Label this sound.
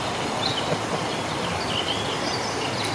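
bird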